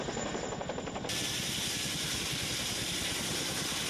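CH-47 Chinook tandem-rotor helicopter: a steady rapid chop of its rotor blades over turbine and rotor noise. About a second in the sound changes abruptly to the helicopter running on the ground, with the same steady rotor beat.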